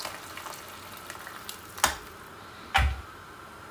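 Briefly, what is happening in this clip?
Boiling water poured from an electric kettle into a pot of browned oxtail and carrots, with a steady watery hiss.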